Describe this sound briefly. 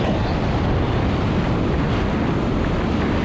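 Loud wind rushing over a body-mounted camera's microphone as a speedflyer flies fast and close along a slope, a steady buffeting rush that eases briefly in its hiss several times.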